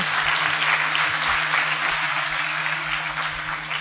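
Audience applauding, a dense patter of many hands clapping that thins out toward the end.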